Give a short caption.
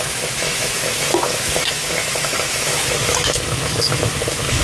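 Aluminium cooking pots and lids clanking and scraping.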